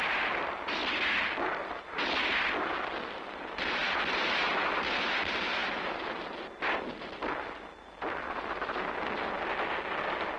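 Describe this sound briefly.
Heavy, sustained small-arms fire from a squad of rifles, many shots overlapping into an almost continuous racket, with a couple of short lulls.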